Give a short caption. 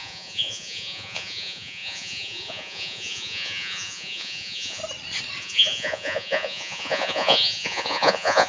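Domestic geese honking and calling.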